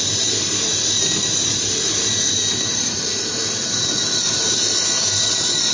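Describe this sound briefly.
Teching miniature metal four-cylinder engine model running on its small electric drive motor: a steady high whine with the rapid ratcheting clatter of the timing chain, gears and valve train.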